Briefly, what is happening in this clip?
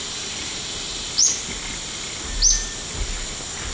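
Forest ambience.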